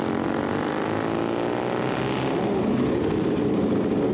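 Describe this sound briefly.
Several racing cars and racing motorcycles idling and blipping their throttles together.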